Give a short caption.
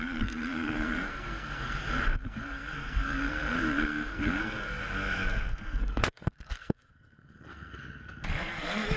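Dirt bike engines revving in a run of short clips, the pitch rising and falling with the throttle.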